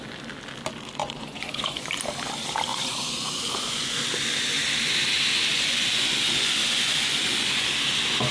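Pepsi poured over ice in a glass held close to the microphone. A few sharp ice clicks come in the first seconds, then a fizzing hiss builds up and holds steady as the soda foams.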